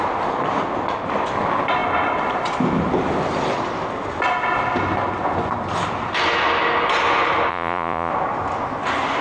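Ice hockey play in an indoor rink: a steady wash of skate blades scraping the ice, broken by scattered knocks of sticks and puck and a few short higher scraping squeals.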